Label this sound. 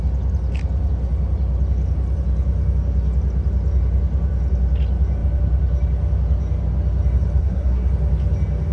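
diesel locomotive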